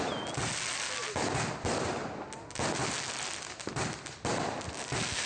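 Aerial fireworks bursting overhead: an irregular run of sharp bangs, about two a second, each trailed by a crackling hiss of falling stars.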